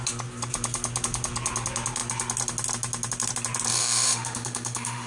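Relays in a Nissin TMK-1500VA automatic voltage regulator chattering, clicking fast and evenly at about ten a second with a short buzz near the end, over a steady low mains hum. The chatter is the unit's noisy-relay fault, which is cured by resetting the board's voltage-adjust trimmer.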